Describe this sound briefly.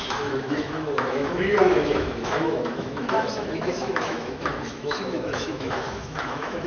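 Table tennis balls clicking irregularly off tables and rackets, with voices talking in the background.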